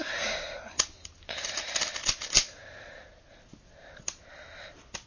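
A plastic 3x3 speed cube being turned by hand: quick runs of layer turns that click and clatter, busiest about one and a half to two and a half seconds in, followed by softer turning and a couple of single sharp clicks.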